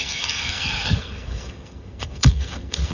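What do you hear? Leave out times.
A small toy quadcopter drone being thrown and kicked about on grass.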